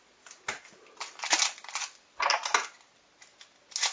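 Crinkling of an Adrenalyn XL trading-card foil booster pack and cards being handled, in short crackly bursts about a second in, around two and a half seconds, and again near the end.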